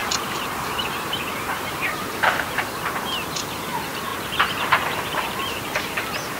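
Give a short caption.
Ruddy shelducks giving their soft, rolling honking call.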